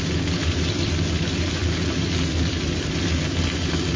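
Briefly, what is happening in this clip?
Large peeled shrimp frying in hot oil in a pan: a steady sizzle as they brown.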